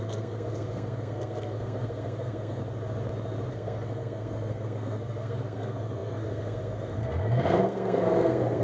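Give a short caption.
Exhaust of a 1996 Lincoln Town Car's 4.6-litre V8 through single-chamber mufflers, heard at the tailpipe: a steady idle.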